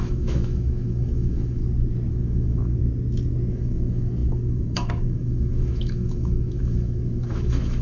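Steady low indoor hum (room tone) with a few faint clicks scattered through it, the sharpest about four and a half seconds in.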